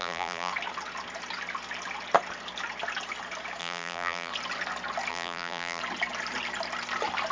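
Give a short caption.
Aquarium water trickling and bubbling steadily over a faint low hum.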